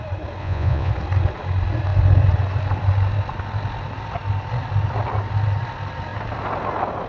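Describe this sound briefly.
Small motorcycle engine running as the bike is ridden, a low exhaust thrum that swells and eases with the throttle.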